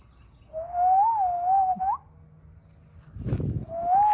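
A person whistling twice to call a puppy: two wavering whistled notes of about a second each, both ending with a quick upward flick, with a brief low rumble between them.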